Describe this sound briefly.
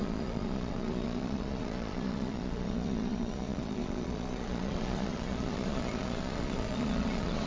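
Turbofan jet engine running with a deep, steady rumble.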